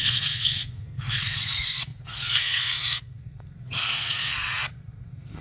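Black-winged kite giving harsh, rasping screeches: four calls of about a second each, then a fainter one near the end.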